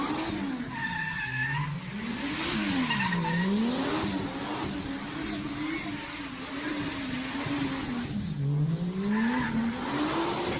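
Car engine revving up and down again and again while its tyres squeal and skid as the car drifts in circles. The revs hold steady near the end.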